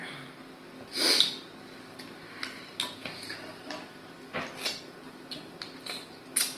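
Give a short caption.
Eating sounds at the table: scattered small clicks and cracks of crab shell being broken and picked apart by hand.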